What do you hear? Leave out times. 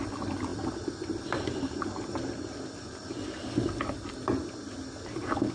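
Tomato stew simmering in a steel pot: a steady bubbling hiss broken by a few sharp pops and clicks.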